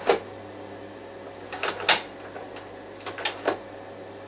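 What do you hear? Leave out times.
Kindermann slide projector running with a steady hum from its fan.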